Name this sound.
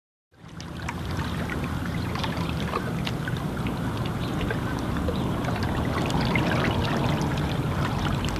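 water lapping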